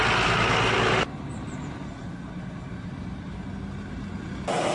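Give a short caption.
Fox Max II forage harvester's diesel engine running steadily, its pitch and tone changing abruptly several times.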